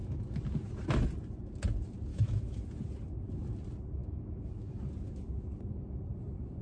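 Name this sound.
car interior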